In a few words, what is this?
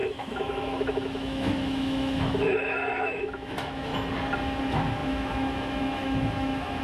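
injection molding machine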